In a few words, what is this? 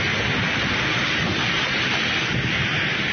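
rain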